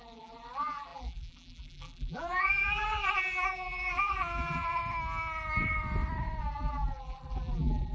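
Tabby cat yowling: a call that bends upward and ends about a second in, then after a short pause one long drawn-out yowl of about six seconds. A low rumble runs underneath, loudest in the second half.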